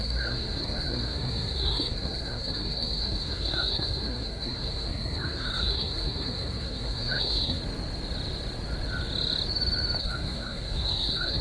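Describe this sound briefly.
Pond ambience at night with crickets and frogs.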